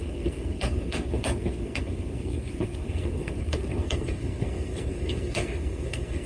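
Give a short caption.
Silicone spatula knocking and scraping against the sides of a plastic container while stirring and packing damp fruit fly media, giving irregular sharp clicks.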